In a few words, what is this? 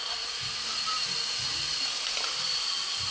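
hiss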